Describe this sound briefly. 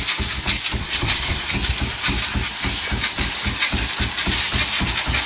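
Marshall 7hp portable steam engine running under steam: its exhaust beats in a fast, even rhythm over a steady hiss of steam.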